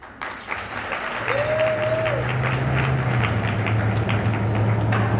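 Audience applauding. A steady low hum comes in about one and a half seconds in, with a short tone that rises, holds and falls, and the clapping thins out near the end.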